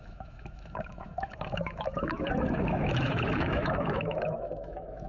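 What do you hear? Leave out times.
Scuba diver breathing through a regulator underwater.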